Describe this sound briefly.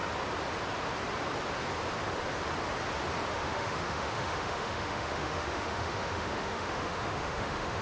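Waterfall rushing steadily: a constant, even roar of falling white water.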